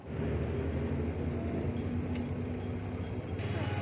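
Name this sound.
vehicle engine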